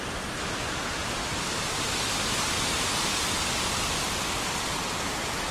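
Storm wind rushing through the trees, a steady noise that swells for a couple of seconds around the middle.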